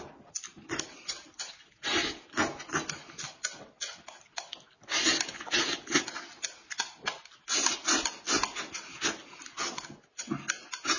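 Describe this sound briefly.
Two people slurping and chewing noodles, in quick irregular bursts and clusters of loud slurps.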